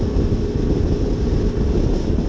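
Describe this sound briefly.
Wind buffeting the microphone of a hood-mounted action camera on an Audi R8 at freeway speed, a steady rushing noise over the car's road and engine drone.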